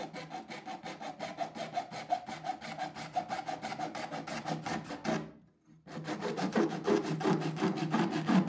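Bare hacksaw blade, held by hand, sawing back and forth into a plastic jug in quick short strokes, about six a second. The sawing stops briefly about five and a half seconds in, then starts again louder.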